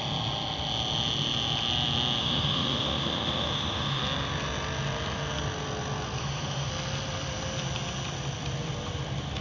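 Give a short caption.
KATO N-gauge model 683-series Thunderbird train running past on the track, its small electric motor giving a high whine over the rolling noise.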